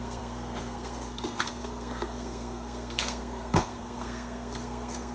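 Steady low room hum with a few faint clicks and taps, the sharpest and loudest one about three and a half seconds in.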